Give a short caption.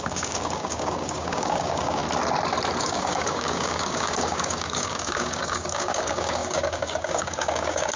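Many glass marbles rolling down a cardboard marble run, a dense, continuous rattle of clicks as they knock together and against the track.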